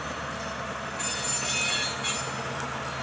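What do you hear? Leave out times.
Norfolk Southern diesel road-switcher locomotive running steadily as it moves a cut of autorack cars past, growing louder as it nears.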